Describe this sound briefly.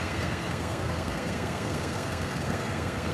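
Kubota DC70 combine harvester running steadily under load while cutting and threshing rice.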